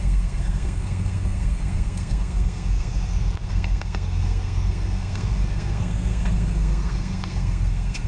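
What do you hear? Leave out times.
Steady low engine and road rumble inside a moving vehicle's cabin. A few brief wavering pitched sounds come through.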